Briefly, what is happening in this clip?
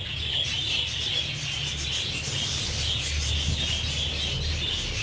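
A flock of budgerigars chattering and warbling together in a steady, continuous twittering.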